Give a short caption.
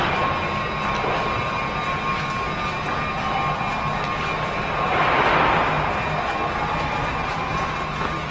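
Sapporo subway Tozai Line train standing at the platform with its doors open, giving a steady hum with several high steady whines from its onboard equipment.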